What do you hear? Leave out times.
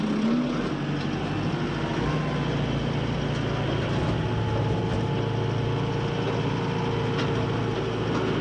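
Kubota tractor's diesel engine running while driving, heard from the driver's seat.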